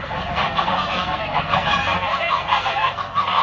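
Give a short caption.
A flock of domestic geese, Toulouse geese among them, honking continuously, with many calls overlapping.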